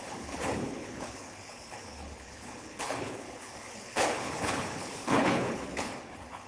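Radio-controlled banger cars crashing into one another and into the wooden barriers. The sound is a run of sudden knocks and scraping crashes over a steady rumble, and the loudest hits come in the second half.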